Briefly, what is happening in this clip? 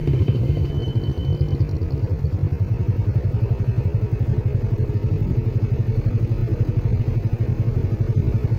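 Motorcycle engine running steadily, heard from the bike, with an even pulsing note.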